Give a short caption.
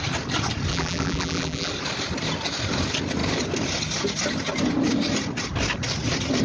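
An engine running steadily, with tools scraping in wet concrete over it.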